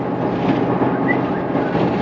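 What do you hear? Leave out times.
Steady cabin noise heard from inside a moving road vehicle: a constant engine hum under road and tyre noise.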